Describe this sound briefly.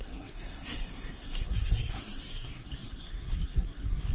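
Several birds chirping and calling.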